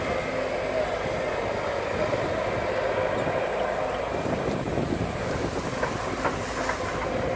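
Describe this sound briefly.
Heavy excavator's diesel engine running steadily under working load.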